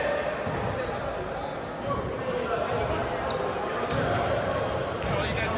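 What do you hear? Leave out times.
Basketball game sounds in an echoing gym: a ball bouncing on the hardwood floor and indistinct voices of players and spectators.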